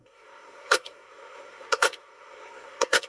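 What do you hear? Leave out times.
Mallet striking a four-prong stitching chisel to punch stitching holes through a leather sheath into a wooden board.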